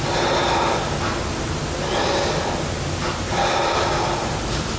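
A woman's slow, audible breathing: three soft, faint breaths while she holds a yoga pose.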